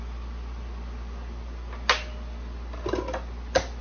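A DVD being set into a portable Blu-ray player's top-loading disc tray by hand, heard as sharp plastic clicks: one about halfway, a short cluster of small clicks soon after, and another near the end as the disc is pressed onto the spindle. A steady low hum runs underneath.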